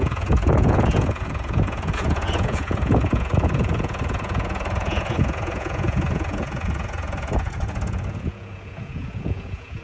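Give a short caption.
Farm tractor's diesel engine running steadily at idle.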